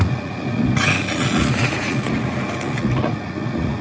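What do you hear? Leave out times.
Potter's wheel motor running with a steady hum.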